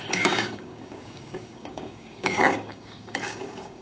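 A metal ladle knocking and scraping against an aluminium kadai while stirring curry, with about four sharp clanks, the loudest at the very start.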